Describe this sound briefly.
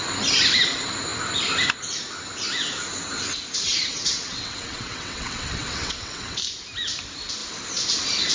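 Manakins at a forest lek, with sharp wing snaps and many short, high calls that sweep quickly downward, repeated irregularly. They sound over a steady, high insect drone.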